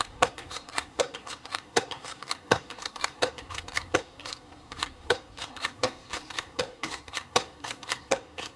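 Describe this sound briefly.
QWK Edge spring-powered Nerf dart pistol fired over and over, its bolt racked by hand between shots with no battery driving it.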